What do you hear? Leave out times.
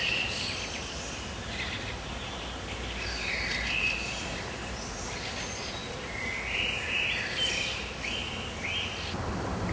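Birds chirping and calling outdoors, short calls scattered throughout, over a steady low background rumble.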